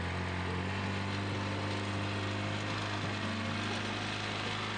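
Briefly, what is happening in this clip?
Polaris Ranger utility vehicle's engine running steadily as the UTV drives slowly across a grassy field, a constant low hum.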